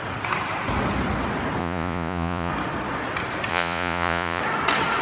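Ice hockey play in an arena: sticks and puck clacking, with several sharp knocks, over steady rink noise and faint distant voices.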